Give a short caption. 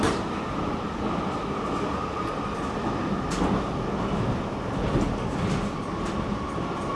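Stockholm metro train running between stations: a steady rumble of wheels on rail with a constant whine, broken by a few sharp clicks.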